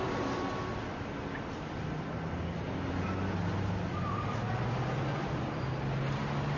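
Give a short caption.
City traffic noise: a steady wash of road noise.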